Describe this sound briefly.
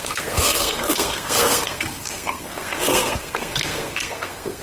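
Close-up eating sounds: several people chewing, biting and slurping spicy noodles, bean sprouts and braised fish, with many small wet clicks and crunches.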